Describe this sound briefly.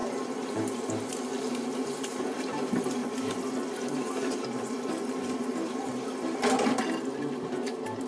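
Water from a handheld shower sprayer running steadily onto a wet Yorkshire terrier in a stainless-steel grooming tub.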